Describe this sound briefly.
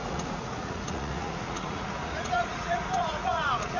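Motorcycle engine idling amid street traffic.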